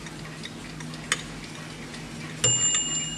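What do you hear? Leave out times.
Warmink Dutch mantel clock striking on its two bells, alternating high and low strokes in a ding-dong pattern, each stroke ringing out and slowly fading.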